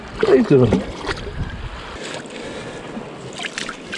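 Shallow seawater sloshing and trickling around hands working among seaweed and rocks in a tide pool, with wind on the microphone and a few small knocks. A brief wordless voice sound comes about half a second in.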